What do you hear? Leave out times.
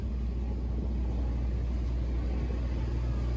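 Steady low hum of an idling vehicle engine.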